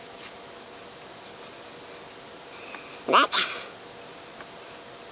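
Foam brush stroking wood stain onto a pine reindeer figure, with faint scratchy strokes. About three seconds in, a single short, loud sound rises sharply in pitch.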